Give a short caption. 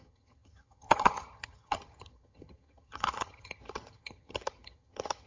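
Chewing and crunching a mouthful of thick clay-and-chalk paste.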